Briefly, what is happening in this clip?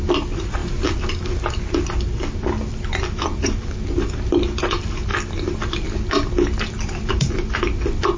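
Biting and chewing a chocolate-coated Magnum ice cream bar close to the microphone: the hard chocolate shell cracks and crunches in many sharp crackles, with chewing in between.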